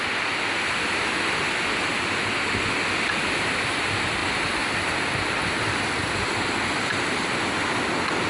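Steady roar of ocean surf breaking on the shore, with a few faint ticks.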